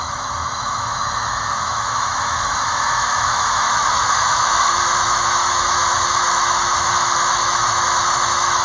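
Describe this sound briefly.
Märklin 39871 Railjet Taurus model locomotive's sound decoder playing its compressed-air effect through the model's small speaker.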